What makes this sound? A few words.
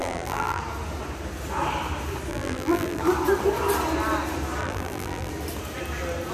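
dog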